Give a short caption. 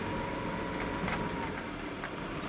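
Caterpillar IT28 wheel loader's diesel engine heard from inside the cab, its pitch rising and falling again and again as the machine revs and eases off while pushing snow with a front plow blade. A few short knocks come through along the way.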